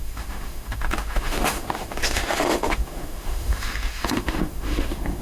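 A page of a hardcover picture book being turned by hand, a loud paper rustle about two and a half seconds in, with a few light taps and rubs of fingers on the paper around it.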